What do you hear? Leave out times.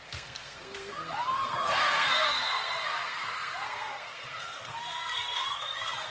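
Indoor volleyball game: athletic shoes squeak briefly on the court floor several times, with a few sharp ball smacks, over a constant murmur of spectators' voices.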